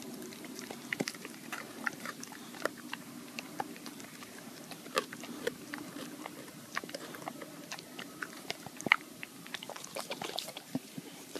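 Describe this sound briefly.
Boxer dog gnawing and chewing a bully bone: a steady run of irregular clicks and crunches from teeth working the chew.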